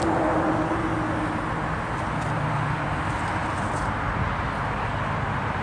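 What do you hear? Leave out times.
Steady outdoor background noise, a low rumble and hiss.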